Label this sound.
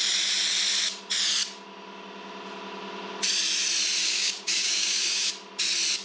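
spray gun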